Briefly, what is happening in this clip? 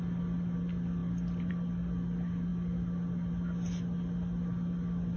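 A steady low hum, with a few faint clicks as crimped spade connectors are handled and pushed onto a rocker power switch's terminals.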